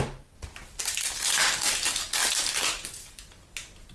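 Foil wrapper of a Prizm Draft Picks football card pack crinkling as it is torn open and pulled off the cards. The crackling starts about a second in and lasts about two seconds, then gives way to fainter card handling.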